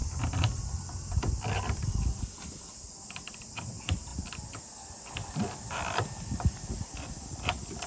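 Small metallic clicks and rattles of a key being turned in the locking fuel filler cap of a Morgan 3 Wheeler as the cap is unlocked and opened. A low rumble runs under the first two seconds or so.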